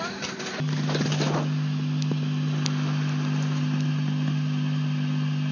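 A low, steady electrical hum that comes in suddenly about half a second in and holds, with a few faint ticks over it: mains hum from a powered-up guitar amp and pedalboard rig.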